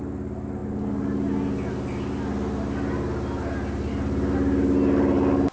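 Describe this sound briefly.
Airplane engine sound.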